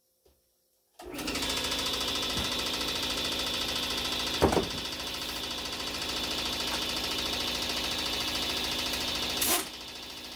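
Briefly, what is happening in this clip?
Impact wrench hammering in long runs, driving the bolt of a Lisle 34400 exhaust pipe expander to spread its dies inside a steel exhaust pipe.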